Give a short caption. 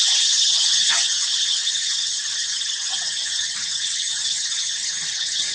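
Steady high-pitched insect chorus, a fast pulsing buzz.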